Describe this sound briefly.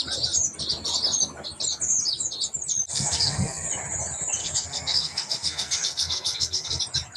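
Baya weavers chattering.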